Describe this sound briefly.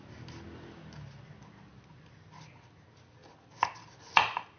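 Kitchen knife cutting a carrot on a wooden cutting board: quiet handling.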